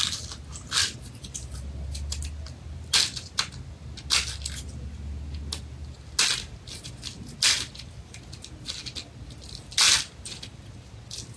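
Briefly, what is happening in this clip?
Candy and its packaging being handled on a tabletop: scattered sharp clicks and taps, with a few short crinkly rustles.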